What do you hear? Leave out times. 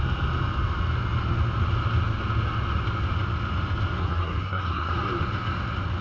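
Snowmobile engine running steadily under way.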